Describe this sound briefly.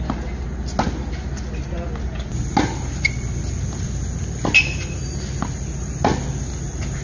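Tennis rally on a hard court.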